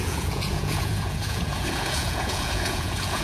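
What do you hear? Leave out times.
Steady outdoor noise, mostly wind buffeting the microphone, with a few faint clicks.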